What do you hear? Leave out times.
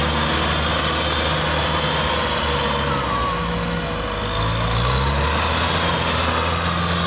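Kubota M6040SU tractor's diesel engine running under load as it drives a rotary tiller through wet paddy mud.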